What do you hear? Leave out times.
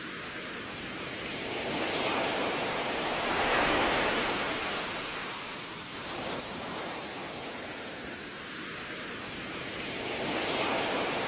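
Ocean surf washing up a sandy beach.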